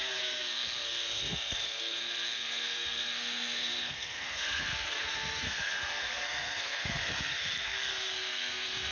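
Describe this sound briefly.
Angle grinder with a thin cut-off disc running continuously, cutting into painted wooden baseboard moulding: a steady motor whine with gritty scraping, its pitch sagging now and then as the wood is pressed into the disc.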